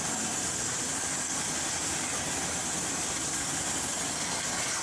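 Oxygen lance burning a hole into a steel shaft: a steady rushing hiss of oxygen and burning steel that does not let up.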